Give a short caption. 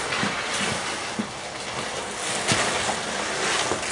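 Handling noise from a boxed engine in a plastic bag: cardboard and plastic rustling with small knocks and footsteps.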